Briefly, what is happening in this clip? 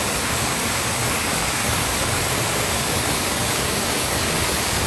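Waterfall heard close up.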